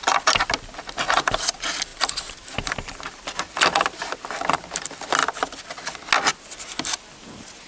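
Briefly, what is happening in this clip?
Irregular clicks, taps and small scrapes of plastic on plastic as a plastic trim tool and wire connectors are worked inside a Mercedes C-Class W205 side-mirror housing, while the puddle light is being fitted.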